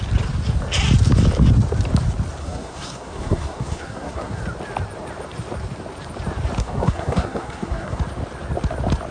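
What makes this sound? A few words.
horse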